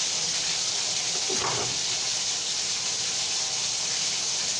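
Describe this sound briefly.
Water rushing steadily as it drains from a dismantled stop valve, because the supply cannot be shut off.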